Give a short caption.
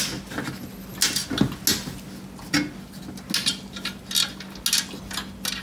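Small metal clicks and clinks as machine screws and nuts are handled and fitted into the sheet-steel corner leg and frame of a mid-century typewriter table. The clicks come irregularly throughout.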